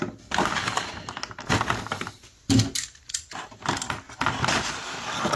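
Cardboard box insert and clear plastic blister packaging handled by hand: scattered clicks and knocks with bouts of rustling.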